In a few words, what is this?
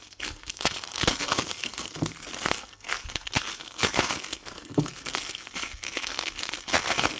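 card pack wrapper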